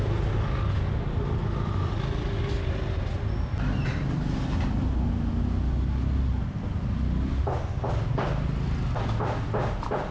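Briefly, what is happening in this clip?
Street traffic: motor vehicles running and passing close by with a steady low rumble.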